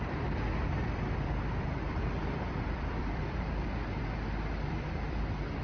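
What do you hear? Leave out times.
Road traffic on a city street.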